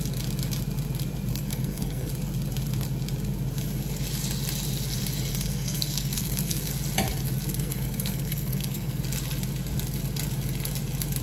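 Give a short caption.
Appam batter sizzling gently in a greased appam pan over a steady low hum, with a few light clicks of a spoon against the pan and batter bowl as the cups are filled.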